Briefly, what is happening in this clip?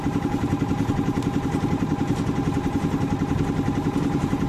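Engine of a portable concrete mixer running steadily at an even speed, with a few faint ticks.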